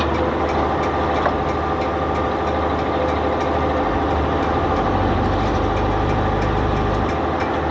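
Fishing boat's diesel engine running steadily, its low rumble growing stronger about halfway through as the boat is moved forward. A single short click just under one and a half seconds in.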